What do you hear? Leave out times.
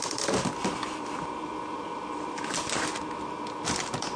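Thin plastic zipper bags crinkling and rigid plastic clamshell containers rustling and clicking as croissants are packed into freezer bags, in irregular handling noises.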